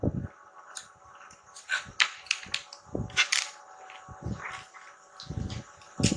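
A bamboo cutting board being unpacked and handled: its cardboard packaging rustling, with scattered sharp clicks and several short knocks and thumps as the board is moved and set down.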